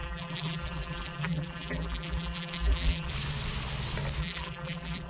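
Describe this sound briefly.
Sliced onions sizzling in hot oil in an aluminium wok, a steady frying hiss, while a metal ladle stirs them.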